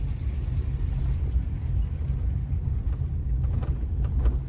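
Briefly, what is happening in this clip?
Suzuki Cultus heard from inside its cabin while driving on a broken road: a steady low engine and road rumble.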